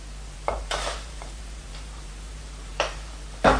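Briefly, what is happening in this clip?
A small screw-top jar being handled and closed: a couple of isolated clicks and short scrapes.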